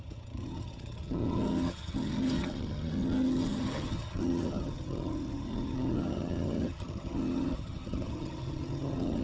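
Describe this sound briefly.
A 2018 KTM EXC TPI fuel-injected two-stroke dirt bike engine being ridden, its pitch rising and falling again and again as the throttle is opened and closed, with a few sharp knocks from the bike over rough ground.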